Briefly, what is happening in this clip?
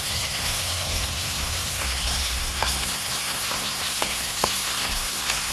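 Ginger, onion, garlic and tomato sizzling in hot oil in a pot as they are sautéed, with a spatula now and then clicking and scraping against the pan as it stirs.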